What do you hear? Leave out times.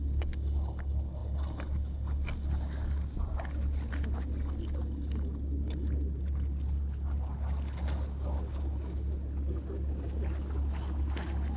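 Small sea waves lapping and splashing against a stone seawall, heard as irregular short splashes and ticks over a steady low rumble.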